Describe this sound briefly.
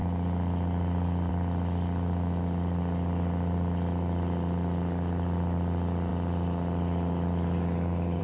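Diesel train engine revving up as the train pulls away from a station.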